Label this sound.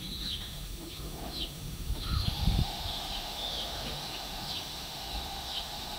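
bird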